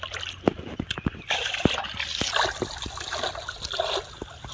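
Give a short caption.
Shallow river water splashing and sloshing around a person wading through it, with many small knocks and clicks.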